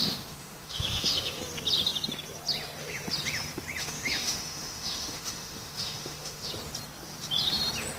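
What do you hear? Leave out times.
Small songbirds singing in short chirping phrases over faint outdoor background noise.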